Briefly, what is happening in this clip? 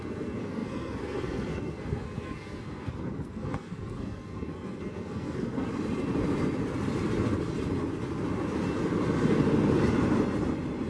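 Freight train flatcars rolling past: a steady rumble of steel wheels on the rails, with a rapid clickety-clack of wheels over the rail joints, swelling and easing in loudness.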